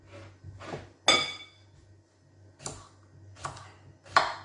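Kitchen knife slicing a cucumber on a wooden cutting board: about six sharp chops at an uneven pace, the loudest about a second in with a short ring.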